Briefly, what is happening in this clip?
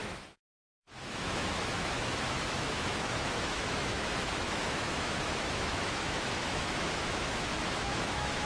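FM radio receiver hiss: a steady rush of static from the Tecsun PL-606 with no station coming through, the aircraft-scattered signal having faded out.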